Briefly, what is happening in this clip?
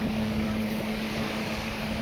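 Jet ski engine running with a steady drone over wind and lapping water.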